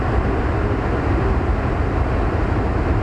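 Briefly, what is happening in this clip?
Steady low rumble of wind buffeting the microphone, over the rush of the fast-flowing river past the rocky bank.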